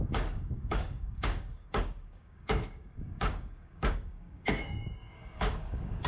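Hammer blows on metal, about a dozen in a row at roughly one every half second and slowing slightly, a few of them ringing: hammering to drive an old subframe bushing out of a car's subframe.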